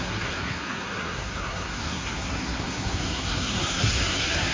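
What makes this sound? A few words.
siren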